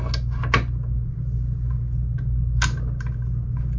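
A few sharp clicks and knocks of AR-15 rifle parts being handled and fitted: two about half a second apart near the start, the second the loudest, and two more about three seconds in, with fainter ticks between. A steady low hum runs underneath.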